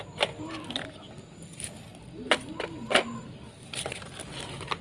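Sharp knocks and taps from small speaker boxes being handled and set down, three louder knocks about half a second in and at two and a half and three seconds.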